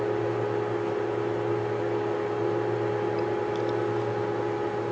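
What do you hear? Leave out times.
Stepper motors of an Anolex 3020 desktop CNC router homing its axes.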